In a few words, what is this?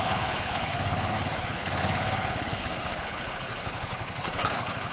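utility vehicle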